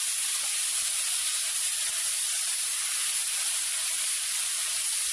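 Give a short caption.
Masala of soya chunks, cauliflower and carrot sizzling steadily in hot oil in a pan as curd is stirred into it with a wooden spatula.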